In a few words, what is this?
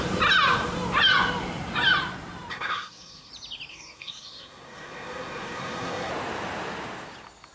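crow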